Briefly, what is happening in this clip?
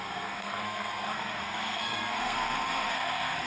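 Snowmobile running at steady speed along a snowy trail.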